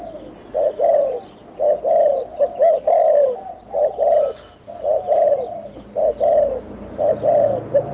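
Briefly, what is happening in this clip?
Spotted dove giving its bowing coo, the courtship 'gù' of Vietnamese dove keepers: short, low coo notes.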